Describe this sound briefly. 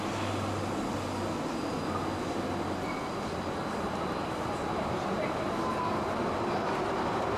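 Electric double-deck CityShuttle train standing at the platform, its electrical equipment giving a steady low hum with a thin high whine.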